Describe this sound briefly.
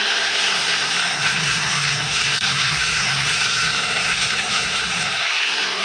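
An angle grinder grinds off an old repair weld on a steel brace.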